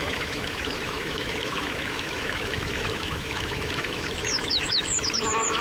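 A steady hiss, then about four and a half seconds in an olive-backed pipit starts singing: a quick run of high, thin notes, each sliding downward.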